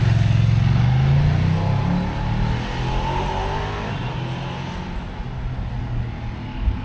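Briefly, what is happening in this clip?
A road vehicle passing close by.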